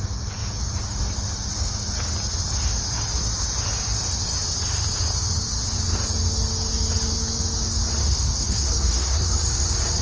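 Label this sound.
crickets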